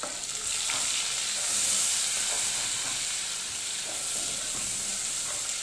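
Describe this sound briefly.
Sliced onions sizzling in hot oil in a metal pot as they start to fry, stirred with a wooden spoon. A few short scrapes and taps of the spoon against the pot come through the steady sizzle.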